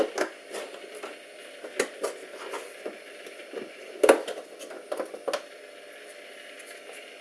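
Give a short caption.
Clear plastic tub and its lid being handled and opened: irregular clicks and knocks of plastic.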